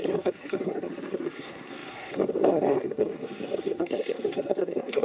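Bicycles rolling along a concrete sidewalk: a steady rough rumble of tyres and rattling of the bikes, with a few sharp clicks and jangles.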